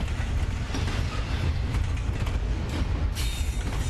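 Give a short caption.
Double-stack intermodal well cars of a long freight train rolling past at track speed: a loud, steady rumble and clatter of steel wheels on rail.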